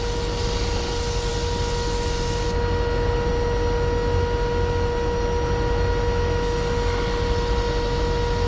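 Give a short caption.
Workshop power tool motor running steadily with a constant whine.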